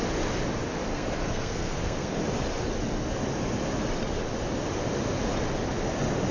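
Sea surf breaking and washing over rocks, with wind buffeting the microphone: a steady, loud rush of noise.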